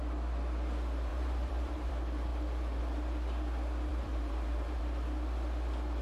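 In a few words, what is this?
air conditioner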